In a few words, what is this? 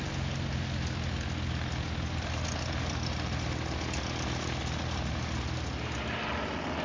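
aircraft engine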